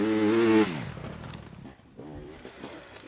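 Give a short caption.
Enduro dirt bike engines revving up and down as riders work the throttle.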